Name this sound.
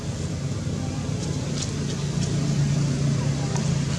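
engine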